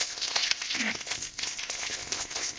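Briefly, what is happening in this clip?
Plastic cookie wrapper being torn open and its foil inner wrap crinkling: a continuous dense crackle of rustles throughout.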